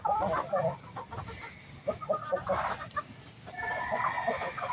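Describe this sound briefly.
A flock of chickens clucking in repeated bouts.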